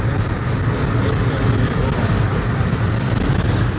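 Steady rumble of a car driving, heard from inside the cabin: engine and road noise with a hiss of wind over it.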